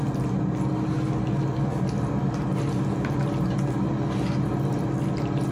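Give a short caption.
A steady low hum underlies faint wet squishing as sauce-coated spaghetti is lifted and forked onto a plate, with a couple of light clicks of the fork against the plate.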